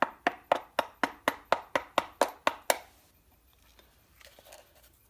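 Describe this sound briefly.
Claw hammer tapping a chisel against a wooden door jamb, cutting a recess for a door hinge.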